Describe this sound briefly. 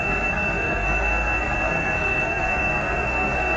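Amateur radio receiver tuned to a satellite downlink.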